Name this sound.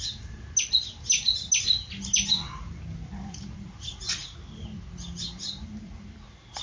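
bird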